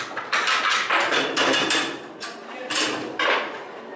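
AK-74 assault rifle being field-stripped at speed: quick, irregular clacks and clicks of steel parts being worked loose and set down on a table, with a couple of brief lulls.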